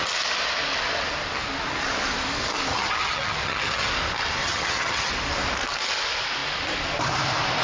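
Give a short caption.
Ice hockey warmup on an indoor rink: steady scraping of skates on the ice with frequent sharp cracks of pucks struck by sticks and hitting the boards.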